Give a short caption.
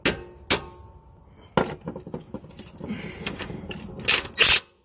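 Hand tools working a broken exhaust manifold stud out of an engine.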